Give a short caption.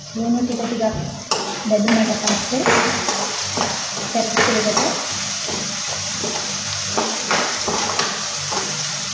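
Sliced onions, green chillies and curry leaves sizzling in hot oil in a wok, with a metal spoon repeatedly scraping and knocking against the pan as they are stirred. This is the tempering stage, the onions frying down.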